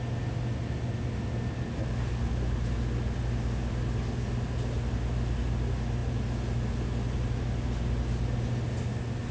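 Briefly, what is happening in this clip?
Steady low mechanical hum of kitchen machinery with a faint thin whine above it.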